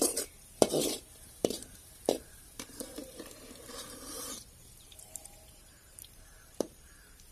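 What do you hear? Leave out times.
Long perforated metal ladle scraping around the inside of an aluminium pot of frying oil as fried onions are lifted out, in several bursts of scraping with a few sharp single metal taps between them.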